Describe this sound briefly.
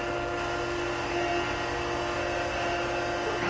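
Okamoto ACCUGAR-124N hydraulic surface grinder running, its hydraulic pump and grinding-wheel spindle giving a steady hum with several fixed tones while the table traverses.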